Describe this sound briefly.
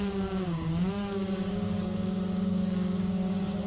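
Multirotor drone's electric motors and propellers buzzing steadily, the pitch dipping and climbing back several times as the throttle changes.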